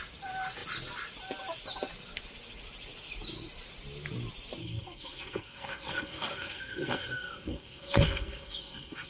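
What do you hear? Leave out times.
Chickens clucking and small birds chirping in quick high falling notes, with five sharp knocks spread through.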